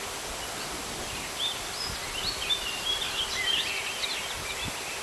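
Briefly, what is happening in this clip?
Songbird singing: a long run of short, quick chirping and twittering notes, over a steady outdoor hiss.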